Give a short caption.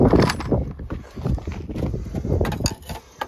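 Irregular plastic-and-metal clacks and knocks of chrome lug nut covers being pushed onto a truck wheel's lug nuts and handled, over a low rumble.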